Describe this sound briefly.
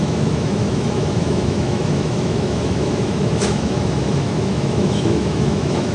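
Steady low background hum of room noise.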